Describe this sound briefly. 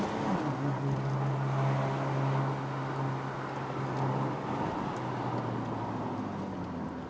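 Honda City's 1.5-litre i-VTEC four-cylinder engine, heard from inside the cabin, pulling hard uphill through a manual gearbox with no CVT whine.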